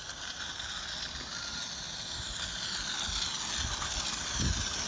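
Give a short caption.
A 16mm-scale live-steam Roundhouse D-class Garratt running, its exhaust chuffing through a Summerlands Chuffer exhaust enhancer, with steam hissing.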